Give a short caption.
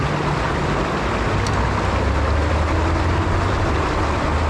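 Creek water rushing steadily over and around a jam of fallen logs, with a low rumble underneath.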